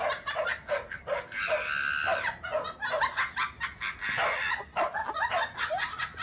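Dog barking repeatedly in short, quick barks, several a second, with one longer drawn-out whine about one and a half seconds in.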